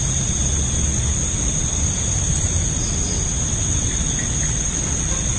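Night insects such as crickets trilling in one continuous high, steady tone, over a low rumble.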